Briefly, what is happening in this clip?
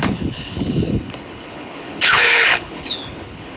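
Milwaukee M18 Fuel Gen 4 hammer drill boring a 1¼-inch spade bit into a wooden board in four short bursts of motor whine. Its pitch sags under load in the longest burst. This is the drill struggling to drive the big bit on its high-speed setting.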